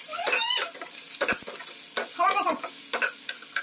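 Vegetables sizzling in hot ghee in a frying pan as they are sautéed, with a spatula stirring and clicking against the pan now and then.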